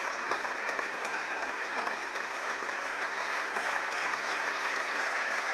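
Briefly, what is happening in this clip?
Audience applauding, dense and even, without a break.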